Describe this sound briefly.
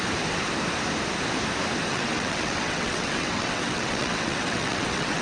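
Steady rushing of white water at Brooks Falls, even and unbroken.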